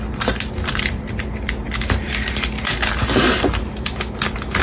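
Irregular light clicks and taps of paper sticker sheets being handled and slid across a wooden tabletop, with one sharper click about three seconds in.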